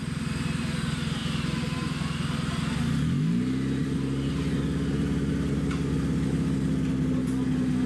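An off-road competition 4x4's engine running after a moment's silence, its revs rising about three seconds in and then held high and steady.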